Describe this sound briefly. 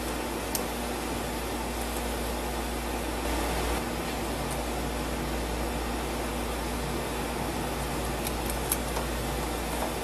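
Steady hum and hiss with a low rumble and one constant low tone, machine-like, with a few faint clicks scattered through.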